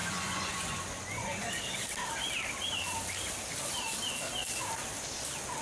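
Birds calling in the forest: many short, repeated chirps and whistled notes, with a few sharp snaps of twigs and brush underfoot.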